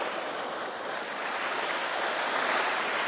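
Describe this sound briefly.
Small sea waves breaking and washing up a sandy beach.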